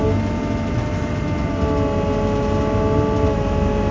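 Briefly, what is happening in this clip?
Volvo EW160A wheeled excavator's diesel engine and hydraulics running under load, with a whine that steps up and down in pitch several times as the boom and grapple rotator are worked. A few faint knocks come through.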